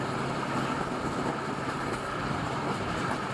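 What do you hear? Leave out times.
Diesel-hydraulic passenger train running along the track, heard from an open window: repeated rail-joint clickety-clack over a steady low engine hum.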